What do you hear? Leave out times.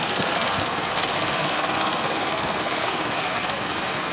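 Engines of several outrigger fishing boats running at speed together, a steady rapid knocking, mixed with the rush of water from their wakes.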